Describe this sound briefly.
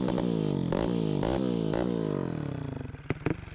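Carbureted motorcycle engine with a Koso PWK 32 carburetor, its air screw turned all the way in to cut the air to the mixture, running with a rapid, even chop.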